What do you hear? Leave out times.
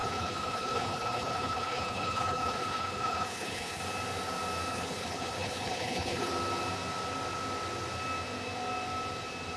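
Steady background hum of a workshop, a mechanical drone with a thin high-pitched whine running over it; the hiss shifts abruptly a few times.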